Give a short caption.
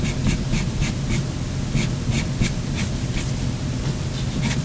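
Pencil drawing on toned paper.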